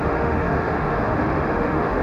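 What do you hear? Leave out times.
Steady in-flight noise on the flight deck of an Embraer E175 airliner: an even rush with no change in pitch.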